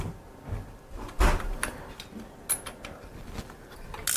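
Small screws, washers and a hex key being handled against the mounting plate of a Bafang mid-drive motor: scattered light metal clicks, a louder clatter about one and a half seconds in, and a brief harsh scrape near the end.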